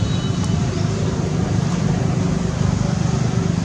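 Steady low rumble of motor-vehicle noise, with no breaks or sudden events.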